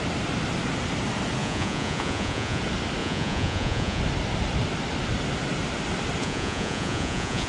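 Steady rushing noise with no distinct events, the sound of wind or moving water.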